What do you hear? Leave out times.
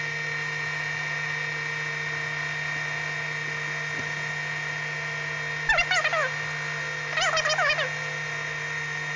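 Industrial sewing machine's motor running with a steady hum and whine.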